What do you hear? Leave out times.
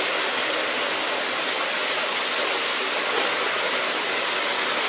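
Steady, even rushing hiss, like a fan or air-conditioner running.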